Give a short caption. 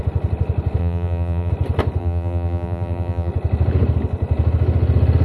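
ATV engine idling.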